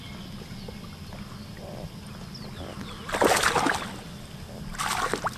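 A hooked largemouth bass splashing at the surface beside a bass boat while being reeled in: two loud splashy bursts, one about three seconds in and a shorter one about four and a half seconds in, over a steady low hum.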